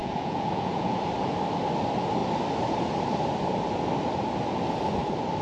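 Steady rushing noise with no distinct events, heaviest in the low and middle range.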